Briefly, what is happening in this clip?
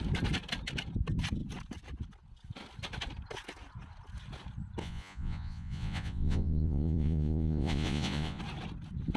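Garden soil being rubbed by gloved hands through a wire-mesh sieve over a plastic pot.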